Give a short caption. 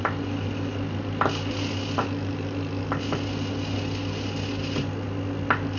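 Two micro hobby servos whirring in short and longer stretches as they turn, with sharp clicks of tactile pushbuttons being pressed, over a steady low hum.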